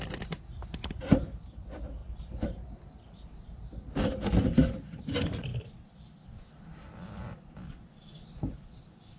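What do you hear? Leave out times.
Corrugated plastic heater duct hose being pushed and worked into a wooden cabinet: irregular rubbing and scraping with knocks against the wood.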